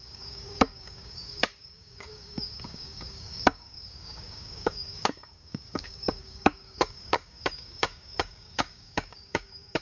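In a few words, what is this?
hatchet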